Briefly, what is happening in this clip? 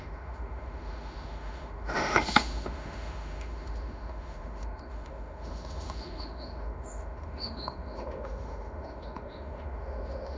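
A dog's bone knocking on stone paving.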